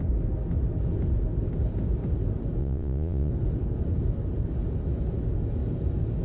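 Steady low road rumble of a car cruising at highway speed, tyre and wind noise heard from inside the cabin.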